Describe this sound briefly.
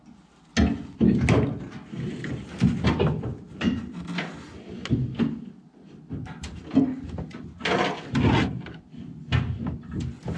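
Irregular knocks, thuds and clatter of metal parts and tools being handled, coming in busy bunches with short lulls between.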